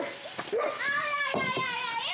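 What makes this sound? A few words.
child voice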